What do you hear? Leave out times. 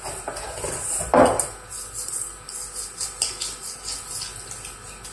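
Hands rubbing a gritty sugar-and-salt scrub together over a stainless steel pot, with light knocks against the pot.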